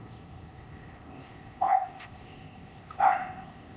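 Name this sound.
dog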